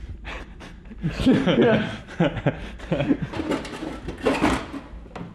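Men laughing, loudest about one and a half seconds in, with a few sharp metal knocks as a vertical-shaft riding-mower engine is pulled off its mount.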